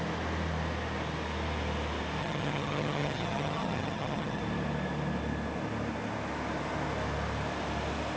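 Chiltern Railways diesel multiple unit pulling out of the platform, its underfloor diesel engines running with a deep, steady drone. The engine note shifts about two and a half seconds in, and the deepest part fades out near the end.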